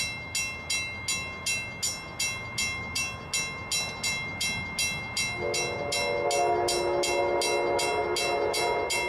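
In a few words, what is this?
train horn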